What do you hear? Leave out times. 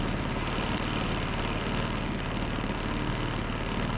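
Stels ATV 300B quad bike engine running steadily at low revs.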